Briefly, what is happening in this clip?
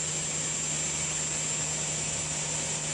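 X7 CNC mill spindle running steadily at high speed with a high whine.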